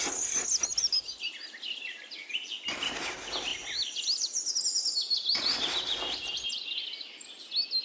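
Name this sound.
trowel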